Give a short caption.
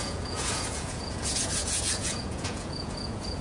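Dry cabbage seed pods rubbed between the palms to thresh out the seeds.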